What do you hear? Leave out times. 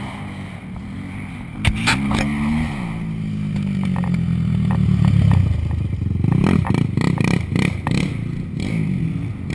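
Four-wheeler engines revving up and down, their pitch rising and falling as they ride.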